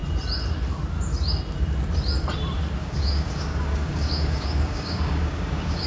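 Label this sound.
bird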